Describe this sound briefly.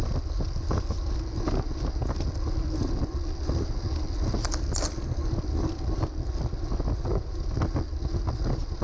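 Wind buffeting the microphone of a bike-mounted camera on a moving road bike, with steady tyre and road noise and scattered clicks and rattles from bumps in the road.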